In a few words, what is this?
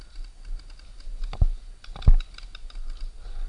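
paintball marker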